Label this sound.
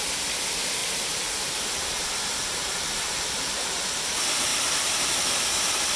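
rushing water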